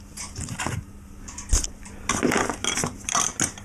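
Small metal parts clinking and clicking as they are picked up and handled, in a scatter of light knocks that is busiest in the second half.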